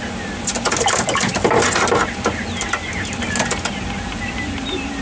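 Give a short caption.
Greater prairie chickens displaying on a lek.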